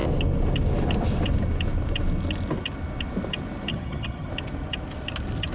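Car cabin road noise, a steady low rumble, with the turn-signal indicator ticking evenly about three times a second.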